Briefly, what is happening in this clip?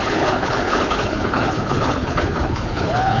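Small family roller coaster train running along its steel track, a steady rumble of wheels that builds as the train comes close.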